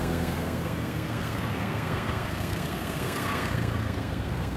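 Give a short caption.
Street traffic: a motor vehicle passes close by.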